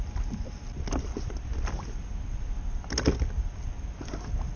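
Water lapping against a Hobie Outback fishing kayak, with wind on the microphone and a few light clicks and knocks of fishing tackle being handled; the sharpest knocks come about a second in and about three seconds in.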